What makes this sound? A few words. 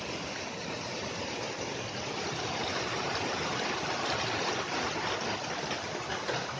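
stream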